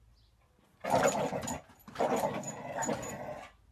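A dog vocalising in two bouts, the first about a second in and a longer one starting about two seconds in, with a Kong rubber toy held in its mouth.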